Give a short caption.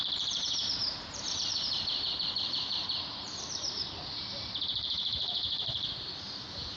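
A songbird singing over and over: each phrase is a high note that slurs downward.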